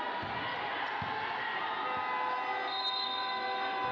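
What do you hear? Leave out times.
Basketball game in a gymnasium: steady crowd din with a few thuds of a basketball bouncing on the court.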